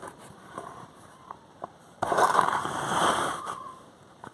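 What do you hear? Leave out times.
Plastic toy trains and their hook couplings being handled: scattered clicks, knocks and short scrapes.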